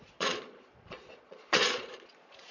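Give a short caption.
Irregular knocks, clatters and rubbing from hands-on gutter installation work, with parts and tools being handled, coming in several bursts with short pauses.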